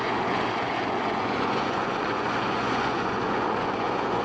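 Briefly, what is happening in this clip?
Mi-24 assault helicopter's twin turbine engines and main rotor running loud and steady as it flies low.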